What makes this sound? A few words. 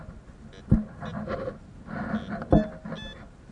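metal detector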